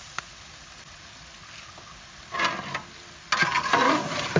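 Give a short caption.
Long flat metal paddle stirring and scraping beef and onion masala in a large metal biryani pot over a wood fire, with the meat sizzling.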